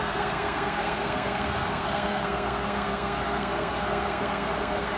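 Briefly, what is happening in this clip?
Horizontal directional drilling rig running: a steady engine and hydraulic hum with held whining tones.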